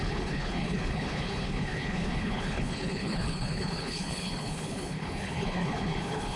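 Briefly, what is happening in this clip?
Empty CSX open-top coal cars rolling steadily past, their wheels rumbling and clattering on the rails, with high wheel squeal coming and going.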